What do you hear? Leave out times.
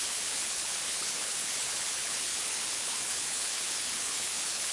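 Steady hiss of static with no change in level or pitch, masking any sound from the room.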